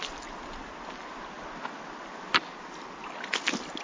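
Shallow river running steadily over rocks, with sloshing and a few sharp splashes of someone wading through it: the loudest about two and a half seconds in, then a quick cluster near the end.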